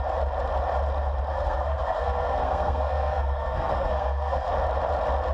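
Wind buffeting the microphone of a handlebar-mounted action camera on a road bike in motion: a steady, heavy rumble with a rushing hiss over it.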